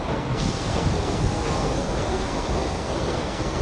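Steady outdoor noise with a heavy low rumble, typical of wind buffeting the microphone over distant city traffic. A brighter hiss comes in about half a second in.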